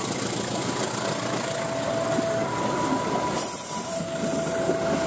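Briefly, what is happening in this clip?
Locomotive-hauled passenger train passing close.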